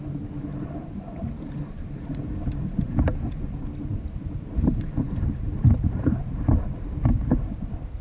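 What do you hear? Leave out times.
Water slapping against a plastic fishing kayak's hull, with wind rumbling on the microphone and irregular knocks and clicks.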